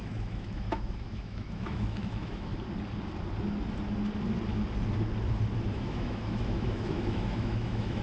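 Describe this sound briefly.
Steady low rumble of wind buffeting the microphone during a bicycle ride, with a few small clicks and knocks.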